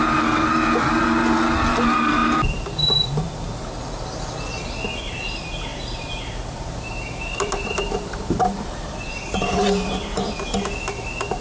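Electric window-shade motor in a motorhome running with a steady hum, cutting off abruptly about two seconds in. Faint high chirps and a few soft clicks follow.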